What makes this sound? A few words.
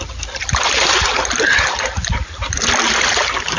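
water splashing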